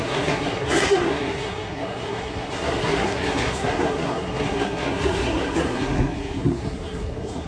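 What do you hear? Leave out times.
An R68 New York subway car running at speed through a tunnel, heard from inside the car: a loud, steady rumble of wheels on rail with occasional sharp clicks and knocks.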